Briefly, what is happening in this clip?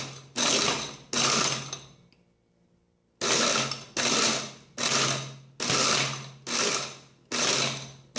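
Oster Core 16-speed blender with a glass jar pulse-chopping ice cubes.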